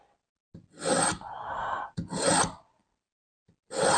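A dull steel kitchen knife drawn through a Smith's mini pull-through sharpener, rasping on each pass as the slot grinds the edge. Three strokes, about a second and a half apart.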